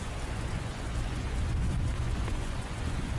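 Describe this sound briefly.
Wind buffeting the microphone outdoors: a steady, uneven low rumble with a faint hiss above it.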